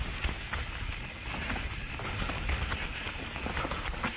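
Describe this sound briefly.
Enduro mountain bike descending a dirt forest singletrack at speed: tyres crackling over dry leaves, roots and stones, the bike rattling, with steady wind rumble on the camera's microphone.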